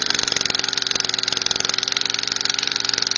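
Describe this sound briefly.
Small petrol engine of a portable drilling rig running steadily at high throttle while its drill rod bores into the soil.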